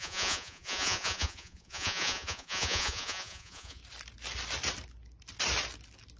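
A thin white plastic carrier bag crinkling and rustling in repeated, irregular bursts as a kitten pounces on it and crawls into it.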